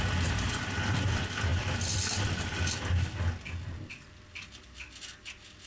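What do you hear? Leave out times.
1968 Scharpf Elektronica 2920 washing machine in its wash cycle.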